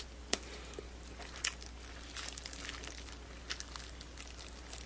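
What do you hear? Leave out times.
A person chewing sweet-glazed Korean fried chicken (dakgangjeong) close to the microphone: scattered faint smacks and crunches with light crinkling, over a faint low hum.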